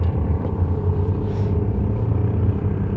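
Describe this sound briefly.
Small boat engine running steadily at a constant speed.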